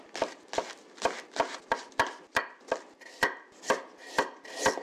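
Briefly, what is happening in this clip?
Chef's knife chopping green onion, mushrooms and carrot on a wooden cutting board.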